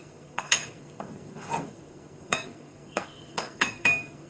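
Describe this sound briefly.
Cleaver blade clinking and scraping against a ceramic bowl and a cutting board while chopped shrimp is scooped into the bowl: about a dozen sharp, uneven clinks with short scrapes between them.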